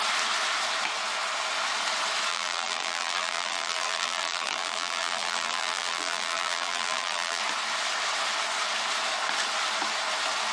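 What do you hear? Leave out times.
Meat frying in an electric skillet: a steady sizzle.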